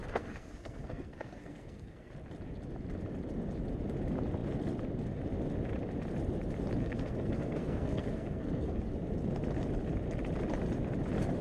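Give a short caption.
Mountain bike rolling down a dirt and rock singletrack, with steady wind rumble on the microphone and tyre noise.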